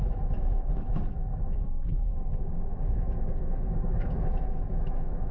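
Loader engine running at raised throttle, working under load as the bucket digs into hard, dry clay and chert, with occasional clicks and knocks.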